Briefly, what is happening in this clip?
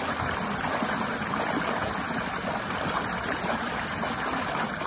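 Small shallow stream flowing steadily over a low drop into a pool: continuous trickling and splashing water.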